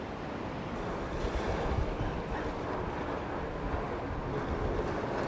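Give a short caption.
Small waves washing on the shore, with wind buffeting the microphone in low gusts.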